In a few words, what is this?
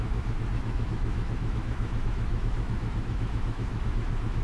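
white noise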